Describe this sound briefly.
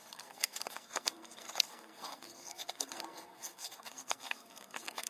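Handling noise from a hand-held camera being carried: irregular rubbing, scraping and sharp little clicks against the microphone.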